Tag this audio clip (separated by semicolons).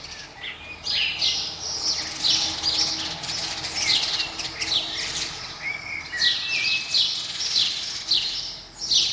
daytime; nature-ambience; Europe